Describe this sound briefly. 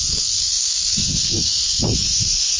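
Prairie rattlesnakes buzzing their rattles in a continuous high, hissing rattle: a defensive warning.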